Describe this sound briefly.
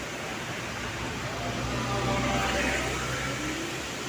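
A motor vehicle passes by.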